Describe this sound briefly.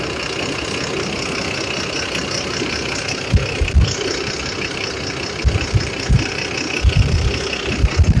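Cummins ISX diesel engine idling steadily, running again after a blockage in its fuel check valve was cleared.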